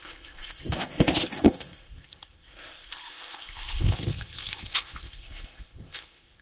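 Water sloshing and trickling, broken by two sharp knocks near the end.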